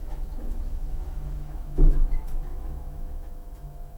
a drive with the elevator of the mouson tower
soundmap d - social ambiences and topographic field recordings